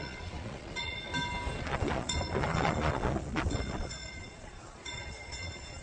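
Steam locomotive bell on the Disneyland Railroad's Fred Gurley ringing repeatedly as the train arrives at the station, with a loud rushing noise for about two seconds in the middle.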